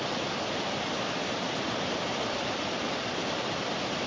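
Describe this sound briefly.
Fast-flowing brown floodwater in a swollen river, rushing and churning over rapids in a steady, unbroken noise.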